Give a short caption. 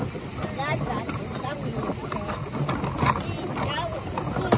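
Pedal boat's paddle wheel churning water steadily as it is pedalled, with wind on the microphone and faint, indistinct voices.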